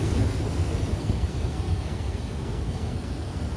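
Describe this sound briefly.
Canal water rushing steadily through the open sluice gates of a canal regulator.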